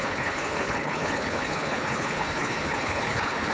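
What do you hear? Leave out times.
Steady engine and road noise from a vehicle being driven.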